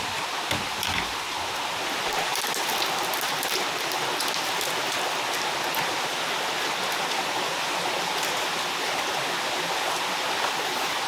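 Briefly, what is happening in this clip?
Steady rush of stream water, with scattered sharp knocks and clicks.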